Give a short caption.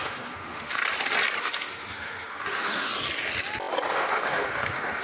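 Skateboard wheels rolling on rough asphalt.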